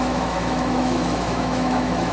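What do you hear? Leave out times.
Metal tongs clicking a few times against a perforated metal tray as toppings are picked up, over a loud, steady machine hum with a low tone that pulses on and off in an even rhythm.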